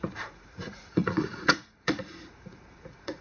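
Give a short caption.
Chip carving knife blade cutting and scraping in a wooden board to clean up a chip.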